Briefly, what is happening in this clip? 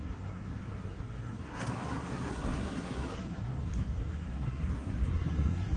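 Outdoor street ambience: a steady low rumble of wind on the microphone and road traffic.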